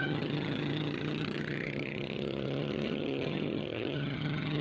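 A motor vehicle's engine running loudly close by, rising and falling in pitch as it revs and passes in street traffic, with the tail of a horn toot right at the start.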